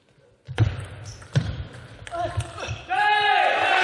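Table tennis rally: sharp clicks of the celluloid ball off bats and table, with two heavy thuds about one and one and a half seconds in. About three seconds in, a loud drawn-out shout follows, a player's yell at the end of the point.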